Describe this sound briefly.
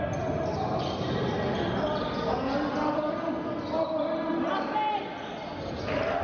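Live sound of an indoor basketball game: the ball bouncing on the hardwood court amid players' and spectators' shouting, echoing in a large gym hall.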